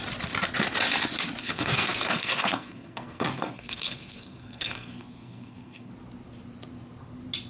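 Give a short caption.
Thin cardboard carton being cut and torn open by hand.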